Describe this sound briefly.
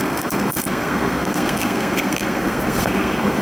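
Scattered small metallic clicks and taps of a lock pick and tension wrench working the wafers of a cam lock.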